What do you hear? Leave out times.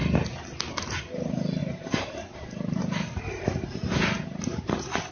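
Domestic cat purring close by, a soft, even purr that swells and fades with each breath in and out.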